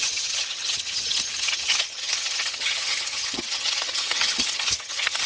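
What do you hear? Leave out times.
Sliced onions, green peppers and tomatoes sizzling in hot oil in a cast iron skillet, with a spoon stirring through them.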